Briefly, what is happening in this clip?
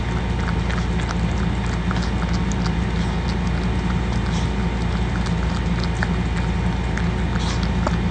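Maltese mother dog licking her newborn puppy clean, a run of small wet mouth clicks over a steady low hum.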